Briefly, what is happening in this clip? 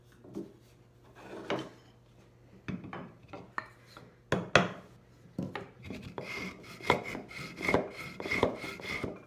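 Hand-tool work on a walnut box recess.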